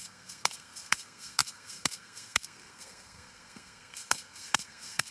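A wooden garden stake being struck to drive it into the soil: sharp knocks about two a second, six in a row, a pause, then four more.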